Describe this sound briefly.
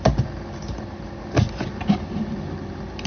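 A handful of light, scattered clicks at a computer keyboard, some in quick pairs, over near-silent room tone.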